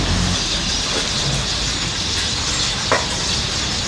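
Outdoor street ambience: a low vehicle engine hum that fades out in the first half second, then a steady hiss, with one sharp click about three seconds in.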